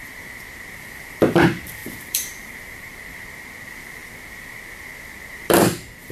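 Hand pliers nipping off the end of a small metal wire: a sharp double clack and a thin high click about one and a half seconds in, then a louder single clack about five and a half seconds in, over a faint steady high whine.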